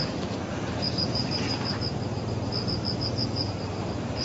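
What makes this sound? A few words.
insect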